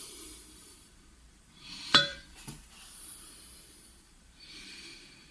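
Soft, close breathing of a person, several breaths in a row. About two seconds in comes one sharp metallic click with a brief ring, the loudest sound, followed by a smaller knock.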